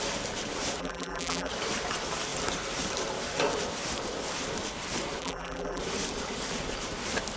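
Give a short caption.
Footsteps tapping on wet pavement over a steady outdoor hiss, with wind rumbling on the phone's microphone.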